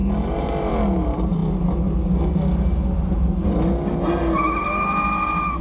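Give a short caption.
Sunbeam Tiger's Ford V8 heard from inside the car, running steadily at parade-lap pace.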